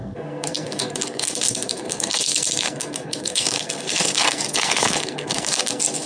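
Foil wrapper of an Upper Deck SP Authentic hockey card pack crinkling and tearing as it is pulled open by hand, a dense crackle starting about half a second in.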